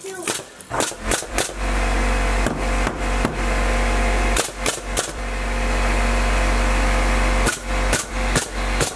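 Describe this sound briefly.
Pneumatic nail gun firing into wooden framing.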